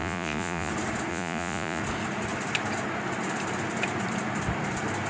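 Steady background hum and hiss at an even level, with a few faint ticks.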